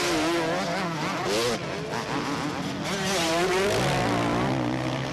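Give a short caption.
Several motocross dirt bikes' engines revving hard as they ride past, their pitch rising and falling over and over with the throttle and gear changes.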